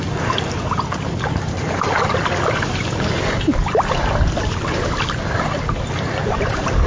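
Shallow flood water sloshing and dribbling as a person wades knee-deep and handles a wet fishing line, with small scattered splashes and a couple of low thumps near the end.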